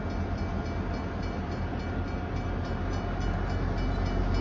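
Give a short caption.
Iowa Northern Railway diesel-electric locomotives running.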